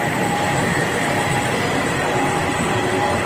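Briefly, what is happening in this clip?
Blown-film extrusion line running: a steady mechanical rumble, with faint steady whines that come and go over it.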